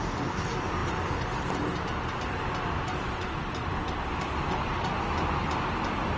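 Steady low rumble of heavy road traffic and diesel truck and bus engines, heard from on board a bus crawling alongside trucks.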